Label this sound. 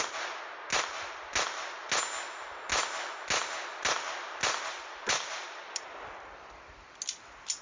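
pistol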